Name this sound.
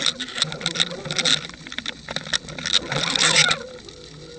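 underwater camera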